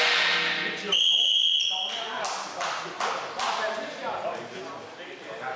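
A sudden loud burst of noise, then a referee's whistle blown as one steady, shrill note for about a second, signalling a stop in the wrestling bout. Several sharp knocks and voices follow.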